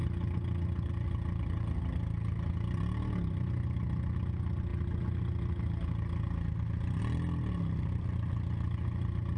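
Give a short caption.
Demolition derby car engine running loudly, heard from a camera mounted on board, revved up and back down several times.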